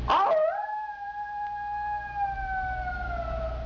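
One long howl-like cry that sweeps up at the start, then holds a steady pitch that slowly sags and fades, over a low steady rumble.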